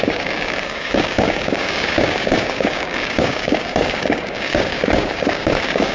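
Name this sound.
fireworks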